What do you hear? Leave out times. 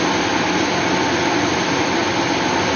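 Steady whirring noise of bakery machinery.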